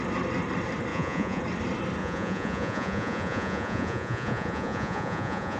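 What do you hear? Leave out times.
Hydraulic press running steadily with an even mechanical noise as its ram bears down on a steel excavator boom pin to straighten it.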